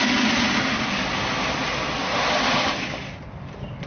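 Dry instant white rice pouring from its cardboard box into a plastic bucket: a steady rushing hiss that starts suddenly and trails off after about three seconds.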